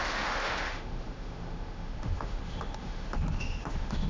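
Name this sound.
table tennis ball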